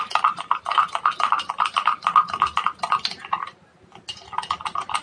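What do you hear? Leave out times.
A spoon is rapidly beating instant coffee powder, sugar and a little milk in a glass mug, whipping it until it turns frothy.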